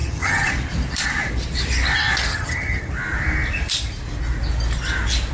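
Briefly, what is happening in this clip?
Hand pruning shears snipping branches off a jungle jalebi (Pithecellobium dulce) bonsai.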